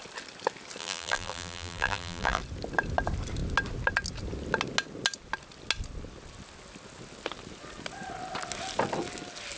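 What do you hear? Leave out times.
A wooden spoon scrapes bulgur off a plate into a wide pan of simmering liquid.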